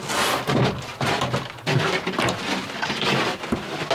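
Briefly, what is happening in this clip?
Thin wooden tree-trunk slices being handled: scattered wooden knocks and clatter.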